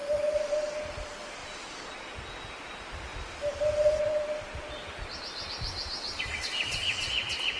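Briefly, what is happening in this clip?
Forest birdsong.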